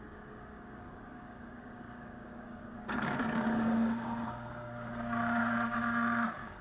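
Small submersible pump in a bucket of dehumidifier water switching on about two and a half seconds in, running loudly with a steady hum and rushing water as it pumps the bucket down, then cutting off suddenly about three and a half seconds later. A quieter steady hum runs underneath.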